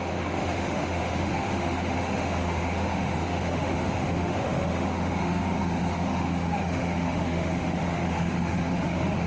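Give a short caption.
Rice combine harvester running, its engine hum and cutting and threshing machinery together in one steady mechanical noise.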